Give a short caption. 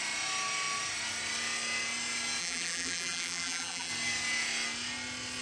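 Electric power saw cutting through a wooden cabinet sheet, with a steady motor hum under the cutting noise.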